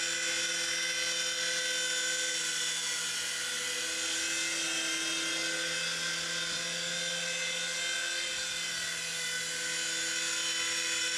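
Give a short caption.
Jamara EC135 DRF, a small electric indoor RC helicopter, flying: the steady whine of its electric motors and the whir of its rotor blades.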